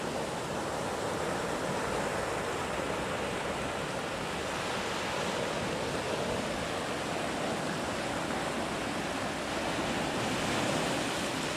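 Sea waves breaking and foaming in the shallows: a steady rush of surf that swells a little about ten and a half seconds in.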